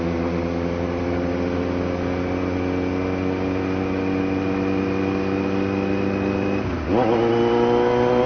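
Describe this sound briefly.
Kawasaki Z900's inline-four engine accelerating under the rider: a long pull rising slowly in pitch.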